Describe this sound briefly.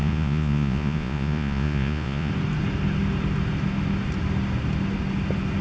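A steady low mechanical hum over a constant rushing noise, unchanging throughout.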